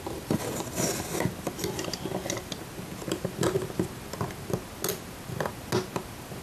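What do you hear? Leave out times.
Plastic LEGO bricks clicking and tapping as they are pressed together and handled on a tabletop, in irregular sharp clicks with short pauses between them.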